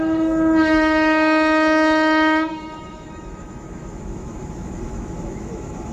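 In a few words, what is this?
train horn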